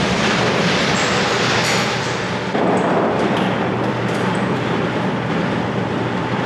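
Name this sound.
footsteps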